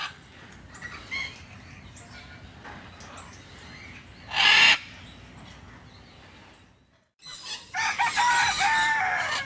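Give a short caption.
Parrots in an aviary calling and chattering in many short chirps.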